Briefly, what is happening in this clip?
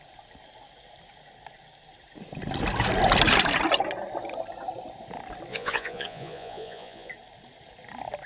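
A scuba diver's regulator exhaling.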